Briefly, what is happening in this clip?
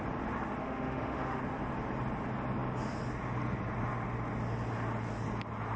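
Car engine and road noise heard from inside the cabin while driving.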